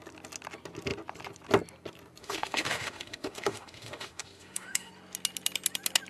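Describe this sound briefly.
Hands handling parts and tools: scattered knocks and rubbing.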